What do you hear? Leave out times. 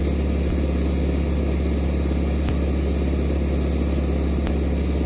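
Bushby Mustang II light aircraft's piston engine and propeller droning steadily in cruise flight, heard inside the cockpit with a haze of air noise over a strong low hum.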